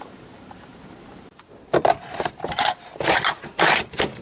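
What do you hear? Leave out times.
Light handling sounds.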